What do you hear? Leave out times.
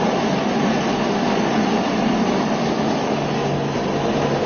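A steady mechanical hum over an even wash of noise, unchanging throughout, with no distinct knocks or clicks.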